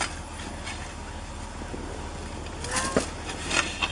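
A snow shovel digging into a packed snow pile: a sharp crunch at the start and a few more scrapes and knocks near the end. A short, high gliding call is heard about three seconds in.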